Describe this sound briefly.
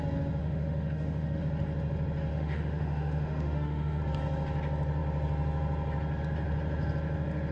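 Tractor engine running while moving, heard close.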